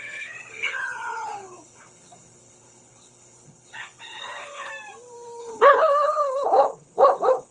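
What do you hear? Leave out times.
Two cats yowling at each other in a standoff: long, wavering wails that rise and fall.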